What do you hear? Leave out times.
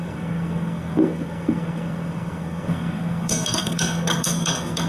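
Glass on glass.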